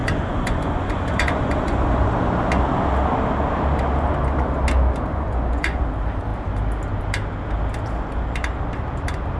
Brussel, Belgium - Brussels street
Water falling into a gutter, and cars driving on the cobblestones.
25 August 2018